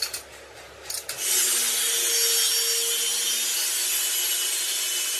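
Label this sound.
power tool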